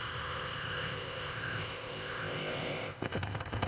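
Cuisinart stick blender running steadily in thick cold-process soap batter, blending it toward trace, then switched off about three seconds in; faint irregular clicks follow.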